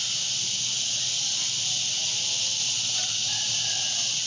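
Steady chorus of insects such as crickets or cicadas, an even high-pitched buzz that does not change.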